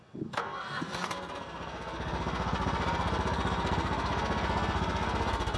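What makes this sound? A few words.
lawn mower engine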